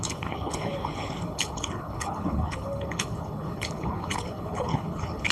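Close-miked chewing of rice and fish curry, with many short, irregular wet mouth clicks and smacks.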